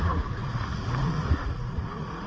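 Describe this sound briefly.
Stand-up jet ski's engine running at speed, its pitch rising and falling again and again as the throttle is worked, over the rush of spray and wind.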